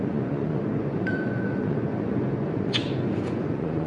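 Steady low room noise, with a thin high ping that holds for about a second and a single sharp click about three seconds in.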